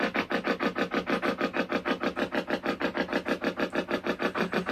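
Spirit box (ghost box) radio sweeping through stations: a rapid, even chop of static, roughly eight pulses a second.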